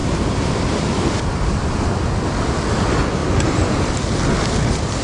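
Rough sea surging and breaking into white foam against the rocks below, a steady rushing with no let-up.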